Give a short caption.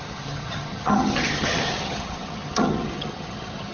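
A few light metallic knocks and clicks from the steel screen and chamber parts of a paper disintegrator being handled and opened.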